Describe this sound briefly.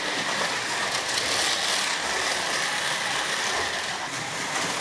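Carrera GO!!! slot cars racing on a plastic four-lane track: small electric motors whining together with the rattle of the cars running in the slots.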